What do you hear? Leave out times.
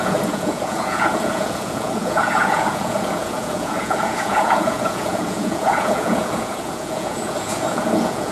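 Steady running and splashing water in a beaver enclosure's pool, an even rushing noise that swells and eases irregularly throughout.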